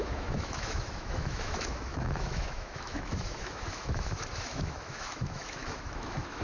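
A kayak running whitewater rapids: churning river water with wind buffeting the microphone and irregular sharp splashes, the loudest about two and four seconds in.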